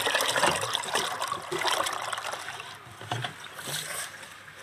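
Water poured from a jug into an aluminium pot of soaked chana dal, splashing onto the lentils to rinse them; the pour is loudest for the first two and a half seconds, then tapers into quieter sloshing.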